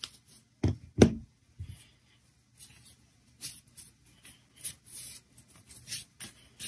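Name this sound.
crepe paper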